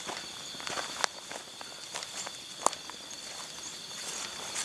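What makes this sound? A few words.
footsteps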